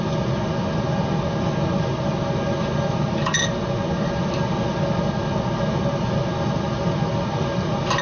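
Wood pellet smoker grill running with its dial on high, its auger motor and fan humming steadily as pellets are fed through the auger tube toward the fire pot. Two brief high-pitched sounds, about three seconds in and near the end.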